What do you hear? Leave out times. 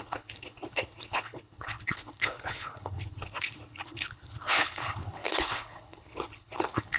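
Close-miked eating sounds: a person chewing and biting food.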